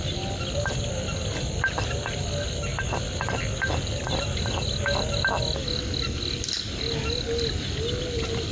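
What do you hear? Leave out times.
Crickets and other night insects chirring steadily.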